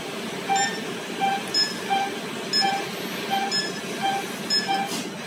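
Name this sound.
patient monitor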